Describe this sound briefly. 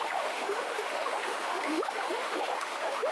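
Shallow river flowing over and around rocks: a steady rush of water with many small splashes throughout.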